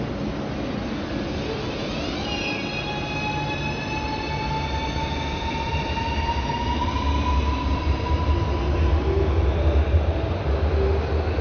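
Cercanías electric commuter train's traction motors whining: a set of whining tones sweeps up in pitch about one and a half to two and a half seconds in, then holds and slowly climbs. Underneath is a low rumble of the train that grows louder in the middle.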